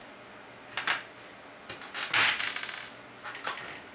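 Short hard-plastic clicks and scrapes from LEDs being pressed into a Lite Brite pegboard, with one louder rattling clatter about halfway through.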